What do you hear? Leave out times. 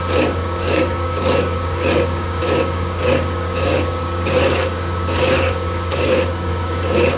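Hand file stroked against a tungsten button spinning in a metal lathe.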